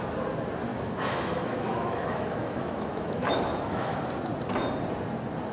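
A gymnast's feet landing on a balance beam three times, the second landing the loudest, over a steady murmur of voices echoing in a large hall.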